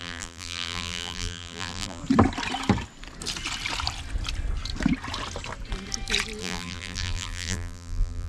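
Water trickling and splashing as cut-up duck pieces are rinsed by hand, with a few short knocks of the meat against the container.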